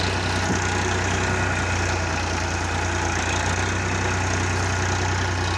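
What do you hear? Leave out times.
Tractor engine running steadily as it pulls a mouldboard plough through dry soil.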